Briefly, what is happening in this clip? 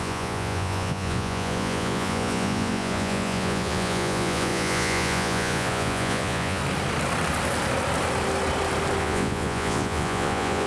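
John Deere 7710 tractors' six-cylinder diesel engines working as they push and pack chopped maize silage, the engine note rising and falling with the load.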